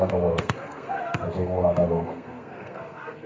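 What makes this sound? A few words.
whistle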